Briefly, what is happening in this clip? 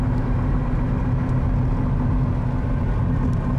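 Steady cabin rumble of a car being driven at a constant speed, engine and road noise heard from inside the car.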